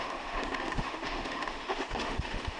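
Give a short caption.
Mountain bike rolling over a bumpy dirt road: a steady rumble of tyres on the gravel with irregular knocks and rattles from the bike jolting over ruts.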